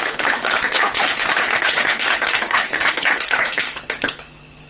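Audience applauding, the clapping thinning out and stopping about four seconds in, leaving a faint steady hum.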